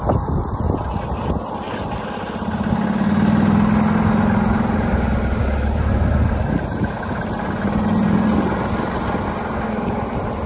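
Vehicle engine running over a low road rumble, with a steady low hum that swells about two and a half seconds in and again near the end.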